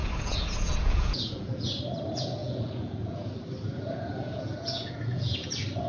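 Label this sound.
bird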